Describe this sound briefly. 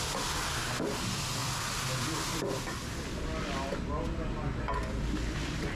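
Metal squeegee pushing wet shampoo foam across a wool rug: a steady fizzing hiss of the lather.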